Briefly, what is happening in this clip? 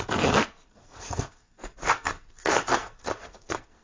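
A cardboard shipping box being opened by hand: tearing, scraping and rustling of tape and cardboard in irregular bursts.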